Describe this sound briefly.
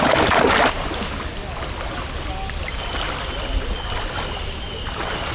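Shallow river ambience.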